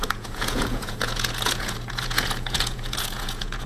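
Clear plastic zip bag crinkling, with many small irregular clicks of hardware parts shifting inside as it is handled.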